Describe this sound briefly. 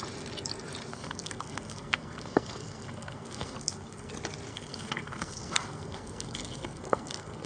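Eating by hand close to a microphone: fingers squish and mix curry-soaked rice and mutton on the plates, with mouth-close chewing.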